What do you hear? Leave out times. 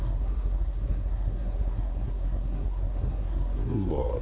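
Semi truck's diesel engine running steadily under way, a continuous low rumble heard from inside the cab, with a few faint clicks.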